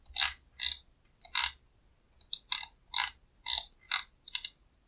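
About a dozen short, irregularly spaced clicks from working a computer's mouse and keyboard while scrolling through a log, faint in a small room.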